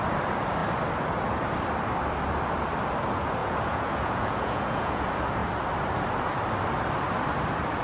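Steady traffic noise from a multi-lane highway below: a continuous rush of tyres and engines from many passing cars and buses, with no single vehicle standing out.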